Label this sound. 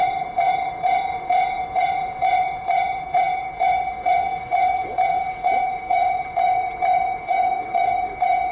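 level crossing bell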